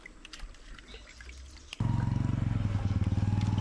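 Light scattered clicks and rustles, then about halfway through a loud engine sound starts suddenly and runs steadily with a fast, even pulse, like a motorcycle engine.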